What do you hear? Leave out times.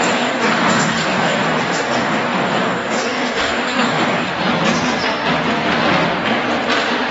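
Gymnasium crowd chatter with basketballs bouncing on the hardwood court during pre-game warm-ups, a steady hum of voices dotted with scattered short knocks.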